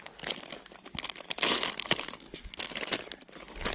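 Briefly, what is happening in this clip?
Crinkling and crunching of dry carp groundbait being worked by hand.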